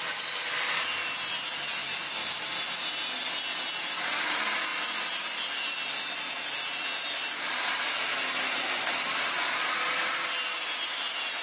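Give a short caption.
Angle grinder running with an abrasive wheel, grinding notches into the spine of a steel knife blade.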